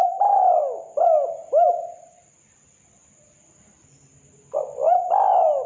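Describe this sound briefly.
Spotted dove (tekukur) cooing.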